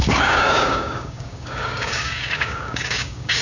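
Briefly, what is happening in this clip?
The detached recoil starter of a Honda 1400-watt generator worked by hand: the rope pulled out and let wind back in over and over, with repeated scraping and clicking. The starter is sticking and is being worked loose with oil.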